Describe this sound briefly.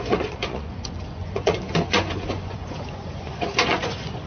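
A person slurping a shellfish from its shell and chewing: a scatter of short, sharp mouth sounds and clicks over a low, steady background hum.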